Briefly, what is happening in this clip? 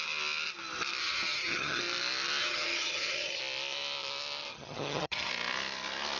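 Retro sidecar motocross outfits racing past, their engines revving, the note rising and falling as they accelerate and shift.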